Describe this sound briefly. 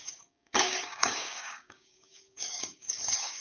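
A hand scooping and working a gritty potting mix of garden soil, rice hulls and animal manure in a metal basin: dry crunching and scraping in four short bouts, with a few sharp ticks of grit against the metal.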